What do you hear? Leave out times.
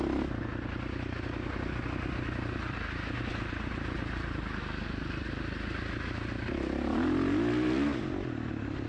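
Motorcycle engine on a forest trail ride, revving up and easing off over and over as the throttle is worked.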